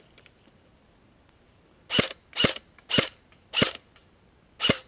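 G&G CM16 Raider DST airsoft electric rifle firing five single shots in semi-auto, each a short sharp crack, the last after a longer pause.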